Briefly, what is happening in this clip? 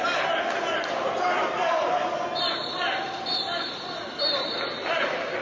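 Many voices of players and coaches shouting and calling out over one another during football drills, echoing in a large indoor practice hall, with scattered thuds and knocks.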